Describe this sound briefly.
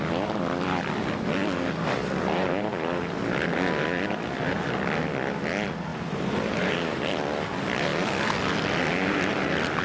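A pack of motocross bike engines racing at high revs, many engine notes overlapping and rising and falling as the riders work the throttle.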